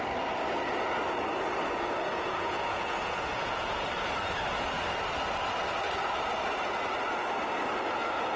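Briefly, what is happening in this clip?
Container freight wagons rolling past at speed: a loud, steady rumble and clatter of steel wheels on the rails, with a thin steady whine running through it.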